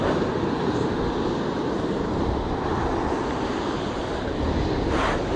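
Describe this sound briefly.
Steady wind rumbling on the microphone over the wash of breaking surf.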